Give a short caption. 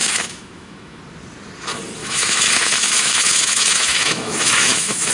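Feistel Sternkreiselfontäne ground firework fountain hissing loudly as it sprays sparks.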